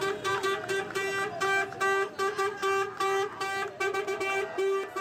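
A vehicle horn honking in a rhythmic pattern of short and longer blasts, about two a second, one steady pitch cutting on and off: celebratory honking.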